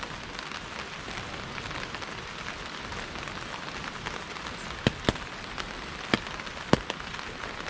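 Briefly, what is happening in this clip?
Steady rain falling, an even hiss, with a few sharp, louder taps scattered through it.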